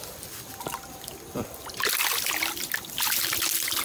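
A hooked lăng catfish (Hemibagrus) thrashing and splashing at the water's surface at the bank as it is pulled in on the line. The first half is quieter with water trickling; a run of loud, irregular splashes starts about halfway through.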